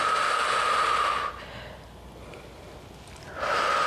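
A woman breathing deeply during a stretch: one long breath lasting about a second and a half, a pause, then another long breath starting near the end.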